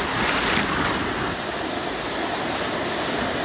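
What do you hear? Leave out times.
Small sea waves washing in over the shallows around bare feet, a steady hiss of surf.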